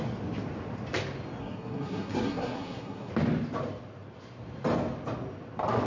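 Bowling alley sounds: a bowling ball thuds onto the lane just past halfway, the loudest knock. About two seconds later the pins crash in a longer clatter near the end.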